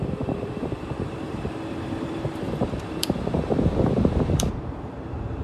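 A Haier 5200 BTU window air conditioner's fan motor running on low with the compressor off, giving a steady squealing tone over the hum of the fan. The owner puts the squeal down to a weakening motor, or else to the unit being overcharged. Two sharp clicks come about three and four and a half seconds in.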